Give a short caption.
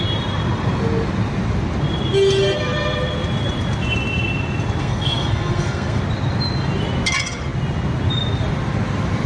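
Roadside traffic running steadily, with vehicle horns honking: several short toots.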